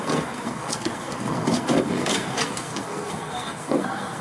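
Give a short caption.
A few scattered knocks and scrapes of an empty plastic bottle being pushed and mouthed about on concrete by a puppy.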